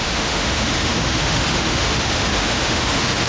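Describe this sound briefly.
Shallow river water running over a rocky riffle, a steady rushing hiss.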